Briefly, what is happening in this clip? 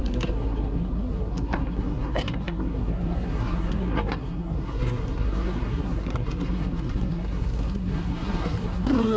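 An engine running at a steady speed under way, with wind buffeting the microphone in gusts.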